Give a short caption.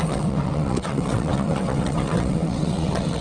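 JCB backhoe loader's diesel engine running steadily under load while the backhoe bucket digs and scrapes through rocky soil, with sharp knocks and clatters of stone and steel now and then.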